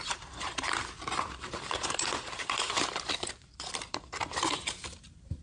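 Packaging crinkling and tearing as a small cardboard product box is opened by hand, in a run of sharp crackles and scratches that stops about five seconds in.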